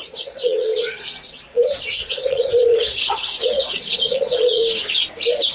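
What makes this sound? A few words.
dove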